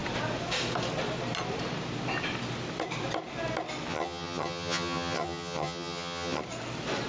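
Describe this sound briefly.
Kitchen knife chopping sundae (Korean blood sausage) on a wooden cutting board.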